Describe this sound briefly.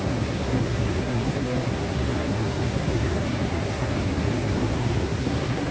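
Steady rush of river water, an even noise that holds without change.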